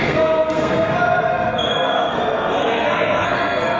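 Indoor floorball game play in a large sports hall: shoes squeaking on the hall floor and the ball and sticks in play, mixed with players' voices, all echoing in the hall.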